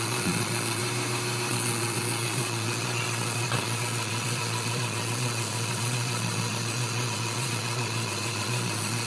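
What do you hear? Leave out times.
Steady mechanical hum and hiss with a low drone and a few fixed tones, unchanging throughout.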